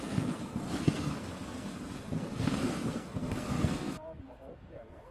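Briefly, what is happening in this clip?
Dog sled running over snow: a loud, steady hiss of the runners and wind on the microphone, with scattered knocks.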